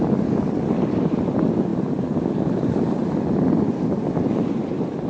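Wind buffeting the microphone in a steady low rumble, mixed with sea surf washing on the shore.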